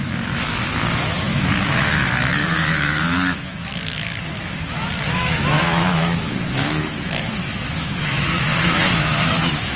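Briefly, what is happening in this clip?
Motocross bikes racing past on a dirt track, engines revving up and falling back again and again as the riders work through the gears.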